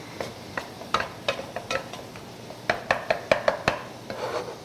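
Silicone-tipped kitchen tongs clicking, tapping and scraping in a nonstick frying pan as chicken pieces in curry sauce are turned over. Scattered single clicks give way to a quick run of about six clicks around the middle, then a short rustle of stirring near the end.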